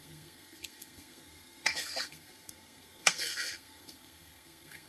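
Twice, about one and a half and three seconds in, a metal ladle clinks against the karahi and a ladleful of vegetable soup splashes into a ceramic bowl. A few faint ticks of utensils come in between.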